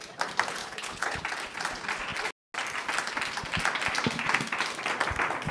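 Audience applauding: a dense patter of many hands clapping, which cuts out completely for a moment about halfway through.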